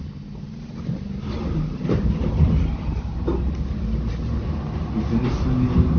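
LHB GT6 articulated tram with B4 trailer, built 1981, heard from on board: a steady low rumble of the running tram that grows louder about half a second in.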